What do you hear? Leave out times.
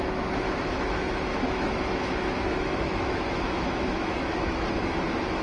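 Electric commuter train running between stations, heard from inside the car: a steady, loud running noise with a constant hum underneath.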